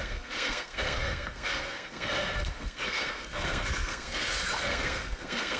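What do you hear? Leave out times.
Mountain bike clattering over a rocky trail: tyres knocking on stones and the bike rattling in a fast, irregular run of knocks, with uneven low rumbles throughout.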